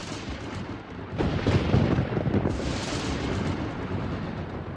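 Loud thunder rolling and crashing, surging about one and a half seconds in and again near three seconds.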